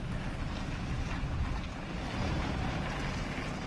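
Wind blowing on the microphone outdoors: a steady, noisy rush, heaviest in the low end.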